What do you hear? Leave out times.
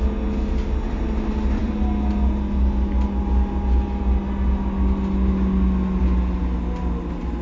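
Cabin sound of a SOR NS 12 battery-electric bus in motion: the electric drive whines steadily, its pitch drifting up and down as the bus speeds up and slows, over a low road rumble.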